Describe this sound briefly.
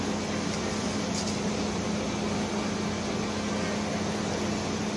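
Steady mechanical hum of air-conditioning units, a constant low drone with an even rushing noise over it.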